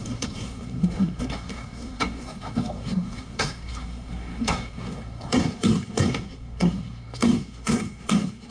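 Hammer blows on a wooden column formwork and its steel clamp. A few scattered knocks come first, then from a little past halfway a steady run of loud strikes, about two a second.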